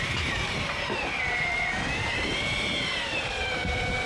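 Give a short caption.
Electric fishing reel's motor whining as it winds in line with a fish on, its pitch rising and falling slowly as the load on the bent rod changes. A few sharp knocks sound over a low rumble.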